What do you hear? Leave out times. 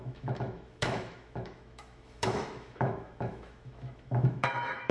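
King crab leg shells being cracked and snapped apart, a long run of sharp, irregular cracks and clicks.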